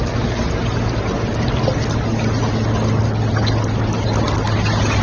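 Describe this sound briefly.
Water lapping and splashing at a shoreline, with many small irregular splashes over a steady low hum.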